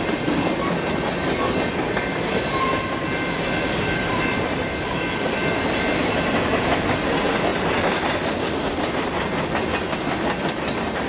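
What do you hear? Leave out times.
Freight cars of a passing train rolling by at close range: a steady rumble and clatter of steel wheels on the rails, with a thin, high wheel squeal running underneath.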